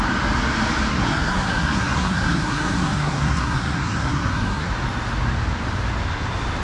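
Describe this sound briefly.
Steady road traffic.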